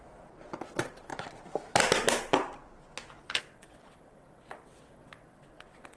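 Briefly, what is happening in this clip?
Small handling sounds while a moss terrarium is put together: scattered light clicks and taps against a glass jar and a plastic tray.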